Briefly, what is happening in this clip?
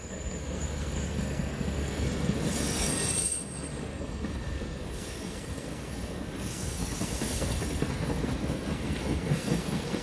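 Freight cars rolling past at speed: a steady rumble and clatter of steel wheels on rail, with brief high wheel squeals now and then on the curve.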